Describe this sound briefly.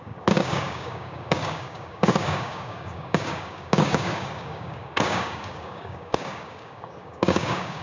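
Pirotecnica Cavour daytime fireworks.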